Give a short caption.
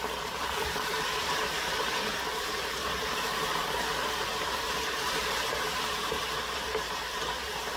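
Macaroni and green onions sizzling in hot oil in a stainless steel pot, with a wooden spoon stirring and scraping through them.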